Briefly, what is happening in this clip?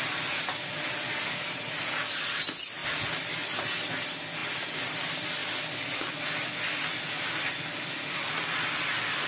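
Electrolux Z330 cylinder vacuum cleaner running: a steady rush of air drawn through its wands and floor tool.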